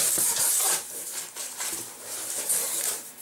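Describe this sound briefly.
A cardboard shipping box and its packing being handled and opened, with rustling and scraping.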